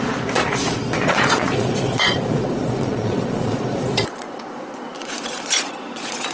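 Metal milling-machine parts clinking and knocking against an aluminium sheet pan as they are handled. A few separate clinks, the loudest a sharp ringing one about a third of the way in.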